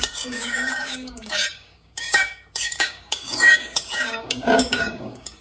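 Utensils clinking and knocking against a glass bowl and a plastic blender jar as chunks of set gelatin are scooped into the jar, with repeated short clicks and scrapes.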